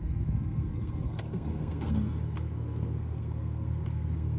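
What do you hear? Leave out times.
Pakmor rear-loader garbage truck running steadily with a low engine hum, while bins and bags knock and bang now and then as they are tipped into the hopper.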